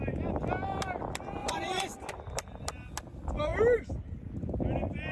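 Shouts and calls of soccer players carrying across an open field. The loudest is a rising yell about four seconds in. A low rumble runs underneath, and a quick run of sharp clicks comes in the middle.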